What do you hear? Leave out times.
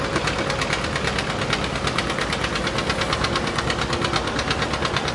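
John Deere B's two-cylinder engine running as it pulls the weight sled.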